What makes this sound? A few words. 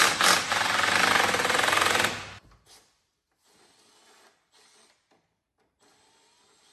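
cordless driver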